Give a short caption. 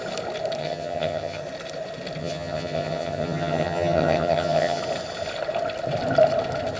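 Underwater sound picked up through an action camera's waterproof housing.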